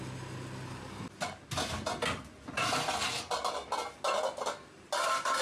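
Metal pots and pans clanking and clattering as they are pulled out of a kitchen cabinet, a run of irregular knocks starting about a second in. Before that, only a steady low hum.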